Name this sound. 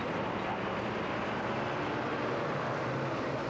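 fire engine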